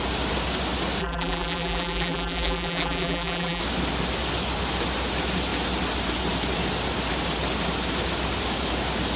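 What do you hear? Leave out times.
Heavy tropical downpour: dense, steady rain hiss with no let-up, falling onto flooded ground.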